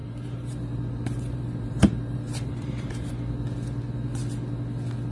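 Baseball trading cards being flipped one by one off a stack in hand: faint soft clicks, with one sharper tap a little over one and a half seconds in, over a steady low hum.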